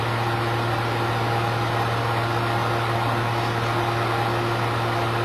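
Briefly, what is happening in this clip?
Electric fan running steadily at speed, a rushing airflow over a strong low hum, driving the wind-speed test on a cup anemometer.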